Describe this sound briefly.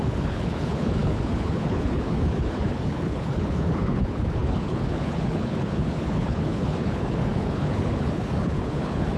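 Atlantic surf breaking and washing up a sandy beach in a steady wash, with wind buffeting the microphone.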